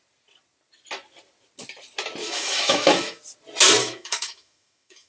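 Air fryer parts and packaging being handled: a few small clicks, a scraping, rustling stretch, then two sharp knocks about three and four seconds in, the second the louder.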